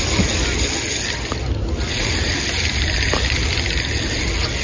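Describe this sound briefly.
Low rumble of wind on the microphone with faint soft ticks and a light trickle of water as a spinning reel is cranked, reeling in a hooked crappie.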